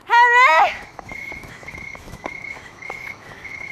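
A single loud shouted call from a person, rising in pitch and about half a second long, near the start. After it, crickets chirp in short, steady bursts.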